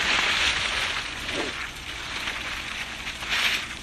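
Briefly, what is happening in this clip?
Footsteps and rustling through dry leaf litter and undergrowth.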